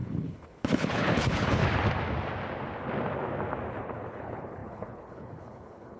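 A large aerial firework shell bursting with one loud bang about half a second in. Its echo rumbles on and slowly fades over several seconds.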